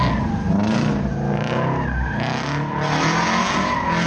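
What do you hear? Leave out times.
A car doing a burnout.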